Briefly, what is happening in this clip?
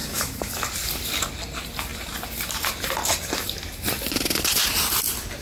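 Dogs licking ice cream out of small plastic cups on a tile floor: wet licking with scattered sharp clicks and crinkles as tongue and teeth work against the plastic cups.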